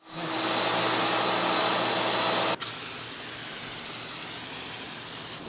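A steady loud hiss with a low hum beneath it. After a sudden cut about two and a half seconds in, a brighter hiss follows: the pressurised foam sprayer misting cleaner over a wheel. It stops shortly before the end.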